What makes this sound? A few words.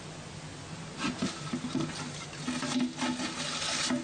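moose call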